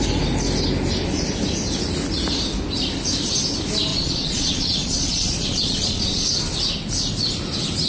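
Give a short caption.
Many small birds chirping continuously in a dense chorus.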